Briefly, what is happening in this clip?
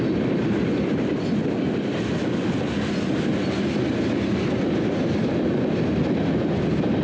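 Covered hopper cars of a freight train rolling past close by: a steady, loud rumble of steel wheels on rail, with repeated clicks as the wheels cross rail joints.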